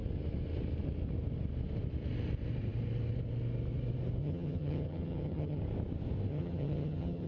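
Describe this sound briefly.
Ducati Diavel's L-twin engine heard from an onboard camera, riding through city traffic: the revs rise and fall several times as it accelerates and eases off, over steady road and wind noise.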